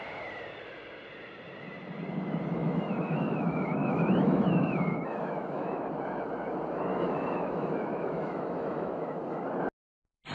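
A rumbling, rushing noise with wavering high squealing tones swells louder around the middle, then cuts off suddenly near the end. After a short gap, the crackling static of an old valve radio being tuned begins.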